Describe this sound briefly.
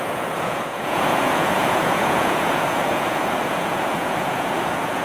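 Shallow rocky river rushing through white-water rapids over boulders.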